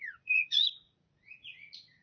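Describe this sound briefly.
Oriental magpie-robin (kacer) singing.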